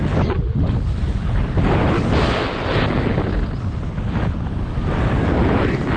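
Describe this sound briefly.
Strong wind buffeting the camera microphone while skiing downhill, with the hiss of skis sliding over packed snow rising and falling in surges.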